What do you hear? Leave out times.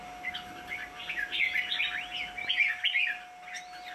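Caged pied red-whiskered bulbuls chattering and calling in quick, repeated bursts of short chirpy notes. A steady, thin hum runs underneath.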